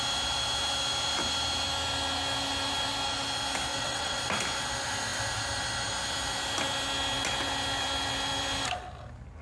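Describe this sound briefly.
Cordless heat gun running steadily, its fan whirring with a fixed whine, as it shrinks heat-shrink tubing over a probe wire.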